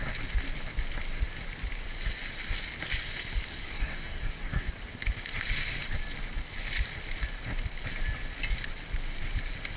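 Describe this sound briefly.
Mountain bike rolling over a leaf-covered dirt trail, heard close from the handlebars: a constant low rumble with frequent clicks and knocks as the bike rattles over bumps.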